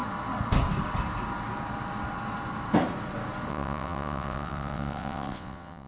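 HO scale model train running on a layout: a steady hum and rumble, broken by two sharp knocks about two seconds apart and a few light clicks. The sound drops away near the end.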